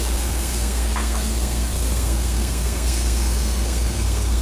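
Steak, chicken and vegetables sizzling on a hot Blackstone flat-top griddle: a steady hiss over a low hum, with a faint click about a second in.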